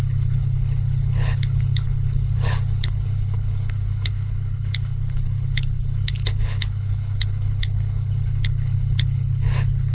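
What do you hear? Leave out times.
A low, steady drone runs under the scene.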